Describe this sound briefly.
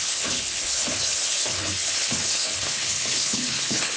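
Chopped onions, green chillies and curry leaves sizzling steadily as they fry in oil in a steel kadai. A wooden spatula stirs and scrapes against the pan with scattered knocks, and there are a couple of sharper clicks.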